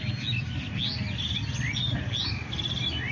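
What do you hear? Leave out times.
Tropical forest ambience: many small birds chirping and twittering densely over a low steady rumble.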